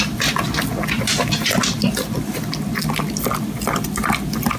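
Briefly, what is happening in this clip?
Basset hound licking leftovers off a pan: a quick, irregular run of wet licks and smacking clicks.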